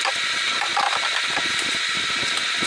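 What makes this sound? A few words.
grease gun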